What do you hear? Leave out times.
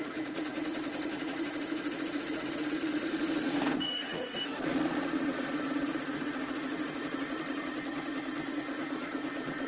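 High-speed 3D printer printing, its stepper motors buzzing in a fast, busy rhythm as the toolhead darts about, over a steady whine.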